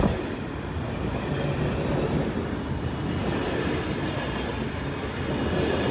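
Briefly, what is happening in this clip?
A freight train's container flat wagons rolling past close by with a steady rumble. Sharp wheel clicks over rail joints come a few times, under a faint high wheel squeal.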